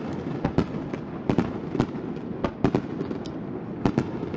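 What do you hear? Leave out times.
Aerial fireworks bursting in quick, irregular succession.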